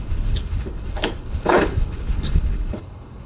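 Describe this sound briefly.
Hammer blows on a steel pry bar, prying the nailed pickets off an old wooden fence gate.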